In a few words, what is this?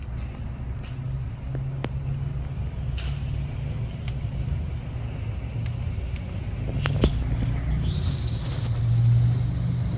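vehicle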